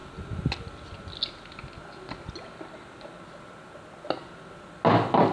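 Light clicks and taps of kitchen handling, then two louder short sounds in quick succession a little after four and a half seconds in.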